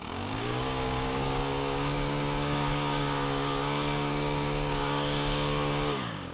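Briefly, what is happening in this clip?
Makita EM2650UH four-stroke brush cutter engine idling after being pull-started.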